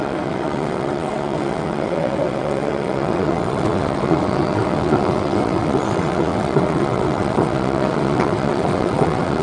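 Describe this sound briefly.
Escalator running, a steady mechanical drone with a few sharp clacks from the moving steps, heard while riding it.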